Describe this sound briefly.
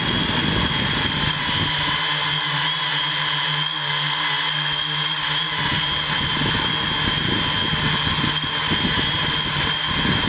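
Hexacopter's electric motors and propellers whining steadily, heard from a camera mounted on the frame, over a low rumble.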